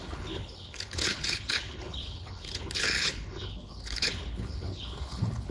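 Hook-and-loop (Velcro) straps of a horse's Equilibrium Tri-Zone cross-country boot being pulled open in several short rasping tears as the boot is taken off the leg.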